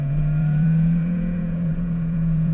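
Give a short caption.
A Mini's four-cylinder engine pulling hard on track, with wind rush over the car.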